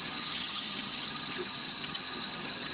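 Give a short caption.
Corrugated plastic pipe extrusion line running: a steady high-pitched whine and low hum from the corrugator and its blowers.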